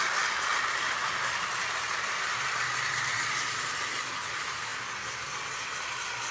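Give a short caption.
Marx tinplate toy train, a 490 locomotive pulling four-wheel plastic freight cars, running around a three-rail track loop.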